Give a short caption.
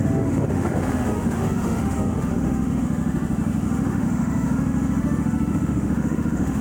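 Motorcycle engine running steadily, its pitch rising and falling a few times as it revs.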